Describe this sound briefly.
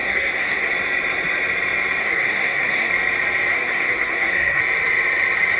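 Boat motor heard through the water: a steady whine over a low hum, growing louder and sinking slightly in pitch.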